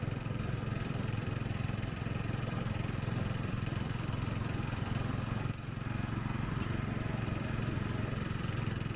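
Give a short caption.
Motor-driven sugarcane juice press running steadily, its rollers crushing cane stalks being fed through.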